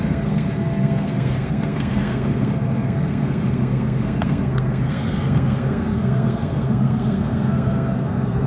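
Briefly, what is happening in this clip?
An engine running steadily: an even, low hum with a faint higher tone above it.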